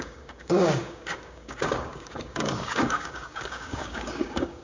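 A man's short wordless vocal sounds, several in a row, the first one falling in pitch.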